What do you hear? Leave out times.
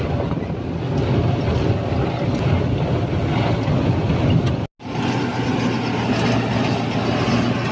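Combine harvester running under load, its six-cylinder turbo Mercedes diesel engine and threshing machinery making a loud, continuous drone.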